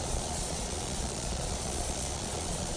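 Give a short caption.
DeVilbiss Tekna ProLite paint spray gun hissing as the trigger is pulled, spraying waterborne basecoat at about 18 psi.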